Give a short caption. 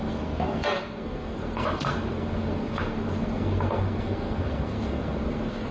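A wooden box of Arkansas oil stones being opened on a workbench: a handful of sharp wooden knocks and clicks as the lid pieces are lifted off and set down.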